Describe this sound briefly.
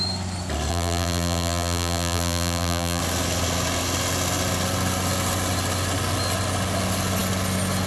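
Crawler bulldozer's diesel engine running under load with a steady low drone.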